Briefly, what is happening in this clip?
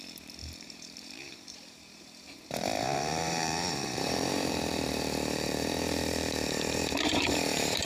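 Dirt bike engine.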